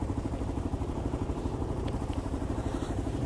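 Kawasaki KLR 650's single-cylinder four-stroke engine idling with a steady, even pulse.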